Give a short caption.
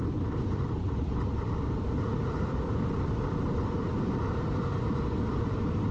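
A vehicle on the move, heard as a steady, loud rumble with no change in pitch.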